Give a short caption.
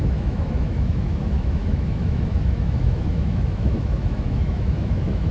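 Steady low rumble of a GO Transit commuter train running along the track, heard from inside a passenger coach.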